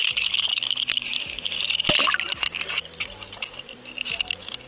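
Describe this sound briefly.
GoFish Cam underwater camera's own microphone as the cast carries it out and it plunges into the river.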